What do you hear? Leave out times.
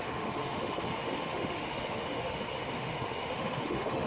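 Small boat's engine running steadily under way, heard close up from aboard the boat.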